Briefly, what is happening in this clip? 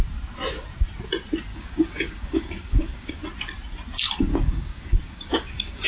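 Close-miked chewing of steamed vegetable momos dipped in tomato chutney: soft wet chewing with many sharp mouth clicks and lip smacks, and a few short hissing sounds.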